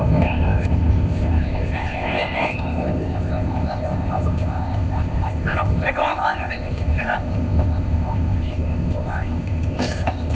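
Indistinct voices of players and onlookers over a constant low hum, with a short burst of louder calling about six seconds in.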